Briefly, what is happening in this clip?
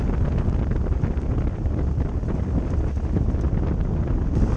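Wind buffeting the microphone over the steady low rumble of a homemade twin-engine car driving along a road.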